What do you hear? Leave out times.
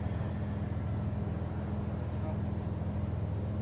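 Engine of the machine hoisting a precast concrete pile on a cable, running steadily.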